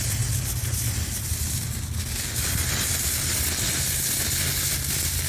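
Oreo-filling sugar and potassium nitrate mixture burning on a brick with a steady hiss and sizzle, the hiss growing stronger about two seconds in.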